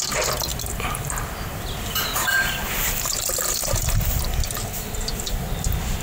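Liquid pouring and dripping from a small glass bottle over a figurine into an empty metal tin, faint, with a few small clicks and taps.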